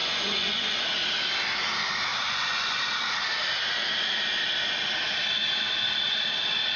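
Steady hiss of a high-pressure spray-gun jet played over a scooter's transmission cover and rear wheel.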